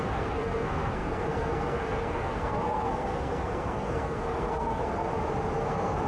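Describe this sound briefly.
Storm wind blowing hard and steadily.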